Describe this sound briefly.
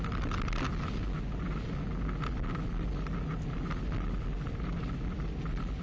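Wind buffeting an action camera's microphone on a bicycle moving at speed: a steady, loud rumble with scattered light clicks and rattles.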